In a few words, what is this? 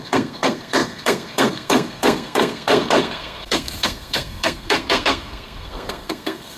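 hammer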